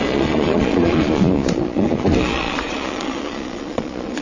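Local train standing at the platform with its engine running just before departure, with clattering and rattling through the first half and a sharp knock near the end.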